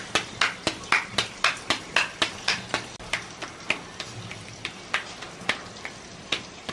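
Hands patting a ball of masa flat into a tortilla, slapping it from palm to palm: quick sharp slaps, about four a second, spacing out and getting softer in the second half.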